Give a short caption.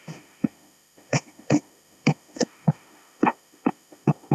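Stylus tapping on a tablet screen while handwriting.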